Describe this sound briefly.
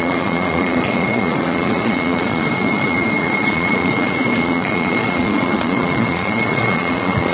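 Steady whirring rush of aquarium aeration, air pumps and bubbling air lines running without a break, with a thin constant high whine on top.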